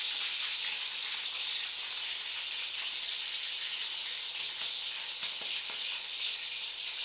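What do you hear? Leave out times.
Raw chicken pieces deep-frying in hot oil in an aluminium kadai.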